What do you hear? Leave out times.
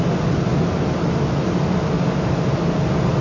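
Spiral freezer's evaporator fans running.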